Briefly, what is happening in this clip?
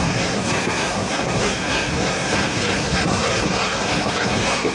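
Steam train on the move.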